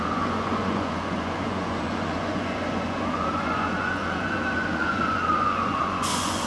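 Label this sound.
siren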